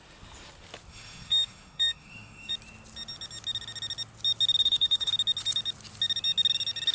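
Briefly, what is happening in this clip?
Handheld metal-detecting pinpointer probing a dug plug of soil. It beeps in short broken pulses.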